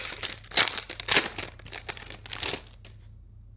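A foil Pokémon card booster pack being torn open by hand, the wrapper crinkling in quick irregular crackles that stop about two and a half seconds in.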